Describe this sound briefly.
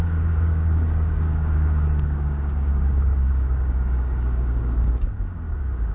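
Car engine and road noise heard from inside the cabin while cruising on a highway, with a steady low drone.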